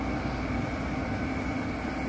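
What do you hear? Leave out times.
Air compressor running steadily for spray painting, with a constant hum and a high hiss that stops and starts several times.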